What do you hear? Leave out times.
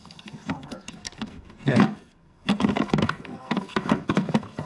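Hard plastic parts clicking, knocking and rubbing at irregular intervals as hands work a plastic amplifier cover into place.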